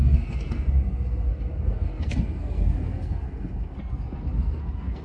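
Steady low rumble of a GAZelle van's engine and tyres, heard from inside the cab while it drives through town, with a few light clicks.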